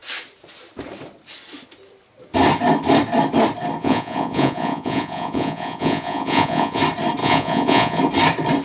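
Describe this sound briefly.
Farrier's rasp stroked back and forth over an ash axe haft, shaping the wood.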